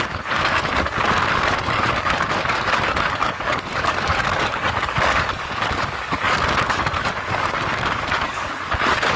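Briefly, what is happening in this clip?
Indian Railways passenger train running at speed, heard from an open coach doorway: a steady loud rush of wheels on the rails and air, with wind on the microphone.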